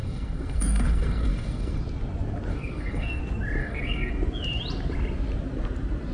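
A small songbird sings a short phrase of quick chirps from about three seconds in, over the low steady rumble of quiet street background. A sharp click sounds about a second in.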